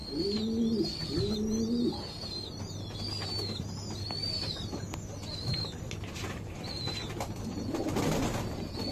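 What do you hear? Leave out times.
Domestic pigeons cooing: repeated rolling coos in bouts.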